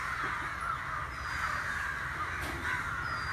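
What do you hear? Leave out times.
A large flock of crows cawing all at once in a dense, continuous clamour.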